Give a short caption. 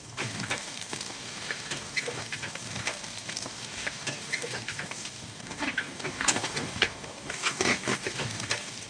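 Horse-drawn wooden cart on car-tyre wheels rolling along a muddy dirt track: a dense, irregular clatter of knocks and rattles from the cart and the horse's hooves, with the wheels squelching through mud and puddles.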